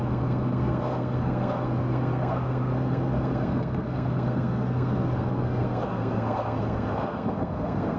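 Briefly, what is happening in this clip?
Steady road and engine noise inside the cabin of a moving car, with wind rush.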